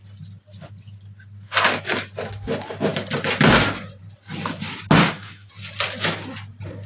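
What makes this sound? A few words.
plastic wrap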